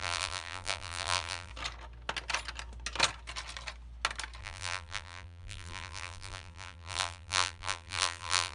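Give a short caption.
Rummaging through small hard tools.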